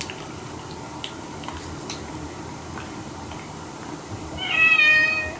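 A domestic cat meows once, a single call of about a second near the end, holding a fairly steady pitch. Before it there are only a few faint clicks.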